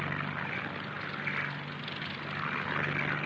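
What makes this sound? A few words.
aircraft engine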